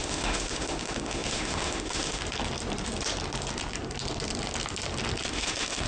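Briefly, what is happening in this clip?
Clear plastic sleeve crinkling and crackling as it is pulled off a rolled canvas, irregular sharp crackles throughout.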